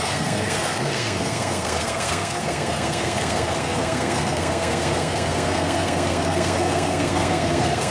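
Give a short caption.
1965 Pontiac GTO drag car's engine revving hard through a burnout, its pitch climbing in steps over the spinning tyres.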